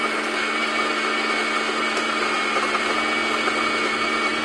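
Fellow Opus conical burr coffee grinder running steadily, grinding an 18 g espresso dose of beans at a fine setting. It is a pretty quiet, even motor hum.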